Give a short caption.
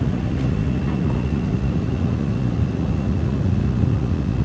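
A steady low rumble.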